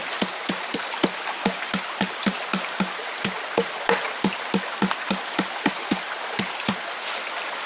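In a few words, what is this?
meat mallet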